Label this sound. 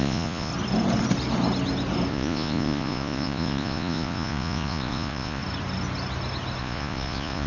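insects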